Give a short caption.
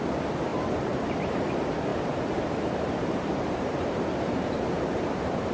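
Steady rushing of a shallow river flowing nearby, an even noise that stays at one level throughout.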